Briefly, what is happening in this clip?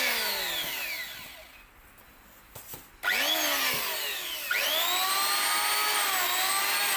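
Makita 82 mm electric hand planer motor running free with no wood under the blade.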